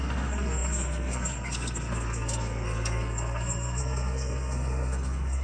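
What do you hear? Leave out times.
Crawler bulldozer's diesel engine running steadily with a deep drone, over rattling, clanking and squeaking from its steel tracks.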